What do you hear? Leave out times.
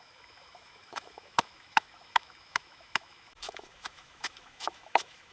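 Stone pestle pounding red chillies and garlic in a stone mortar.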